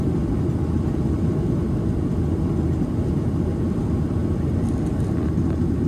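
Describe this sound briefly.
Steady low rumble of an airliner cabin in flight, with engine and air noise at an even level throughout.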